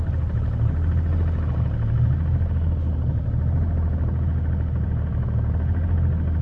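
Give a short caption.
Small boat's outboard motor running steadily, a low even hum.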